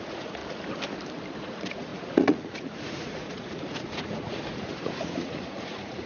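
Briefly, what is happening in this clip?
Choppy lake water lapping against a fishing kayak's hull, with wind on the microphone. A few short splashes and knocks from netting and handling a trout.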